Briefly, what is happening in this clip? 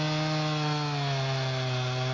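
A chainsaw's two-stroke engine running at high speed.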